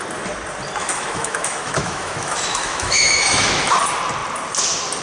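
Table tennis hall ambience: scattered clicks of ping-pong balls from nearby tables over a steady background of the room's noise, with a short high squeak about two and a half seconds in.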